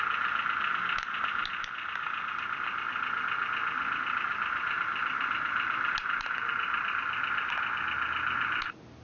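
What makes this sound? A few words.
buzz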